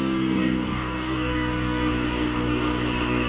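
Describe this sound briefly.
Sportbike engine running at a steady cruise under way.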